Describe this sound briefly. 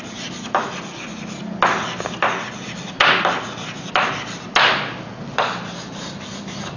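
Writing strokes on a board: about a dozen short, scratchy strokes and taps at irregular intervals, each starting sharply and fading quickly.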